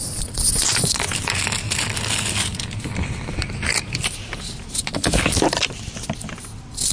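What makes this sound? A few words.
rustling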